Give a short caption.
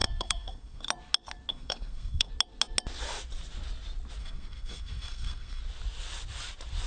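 A metal spoon clinking against a ceramic bowl while stirring saffron into vegetable oil.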